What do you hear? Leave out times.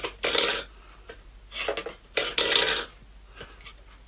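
Stainless steel bowl scraped and knocked on a wooden floor as a cat paws it, in a string of short scrapes and clicks.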